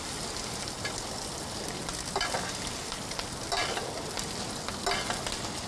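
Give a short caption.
Butter sizzling and spattering in a cast iron skillet as hot butter is spooned over a bone-in ribeye, with scattered sharp pops and clicks.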